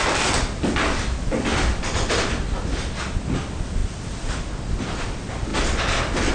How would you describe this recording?
Old wooden floor and the loud noise it produces, when regularly walking on it. Late night coming home and putting things into place before going to sleep.